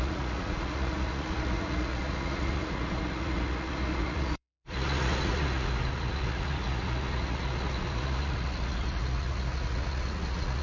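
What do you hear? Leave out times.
Bucket truck engine running steadily, a low even drone that keeps the aerial lift's booms powered.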